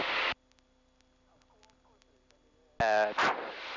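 Aircraft headset intercom audio: a voice cuts off abruptly about half a second in, leaving near silence with a faint steady hum, as the intercom squelch closes. About three seconds in, a sharp click opens a radio transmission and a voice speaks over the radio.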